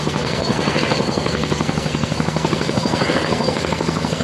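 Mi-8-family military transport helicopter flying past, its rotor blades beating in a rapid, steady rhythm over a thin, steady high turbine whine.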